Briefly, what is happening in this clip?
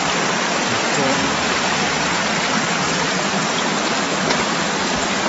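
Shallow floodwater running over the ground, a faint steady rush of flowing water.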